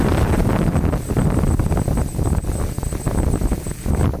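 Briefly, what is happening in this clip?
DJI Flamewheel F550 hexacopter's motors and propellers spinning on the ground, heard from its own onboard camera as a loud rough rush of prop wash on the microphone with a thin steady high whine.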